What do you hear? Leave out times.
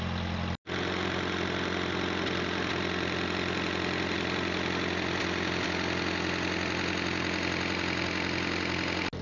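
A 1948 Ford 8N tractor's four-cylinder flathead engine runs steadily under a PTO-driven finish mower while mowing, with a broad rushing noise over the engine note.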